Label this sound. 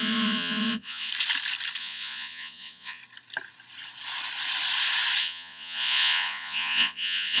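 noise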